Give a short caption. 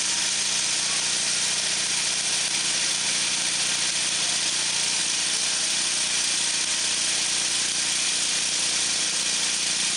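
Concrete hollow-block machine running: a loud, steady, even mechanical noise from its motor drive, with no pauses or separate knocks.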